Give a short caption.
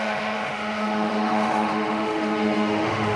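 Racing outboard engines on small race boats running at speed: a steady, high-pitched engine tone whose pitch drifts only slightly.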